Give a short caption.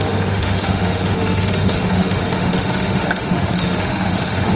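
Diesel engines of Hitachi hydraulic excavators and an idling dump truck running together in a steady, heavy drone, with a few faint knocks.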